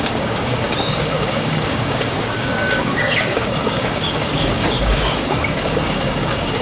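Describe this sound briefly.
Steady watery hiss of kitchen work: tap water running.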